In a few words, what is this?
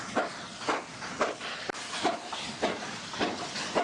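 steam locomotive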